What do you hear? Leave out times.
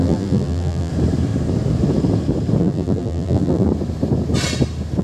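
Heavy trailer truck's diesel engine running under load as the truck creeps slowly round a bend, a dense low rumble.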